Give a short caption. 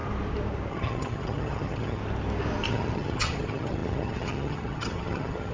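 Eating by hand from a steel plate: fingers mixing and squishing soft rice and greens, with chewing, and a few sharp clicks of fingers against the steel plate.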